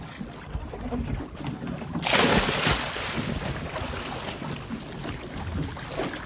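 Sea water splashing and wind buffeting the microphone, with a sudden loud rush of water about two seconds in that dies away slowly.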